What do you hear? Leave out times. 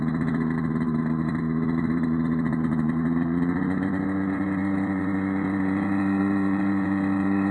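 Rotax 503 two-stroke engine of a Mosquito helicopter running.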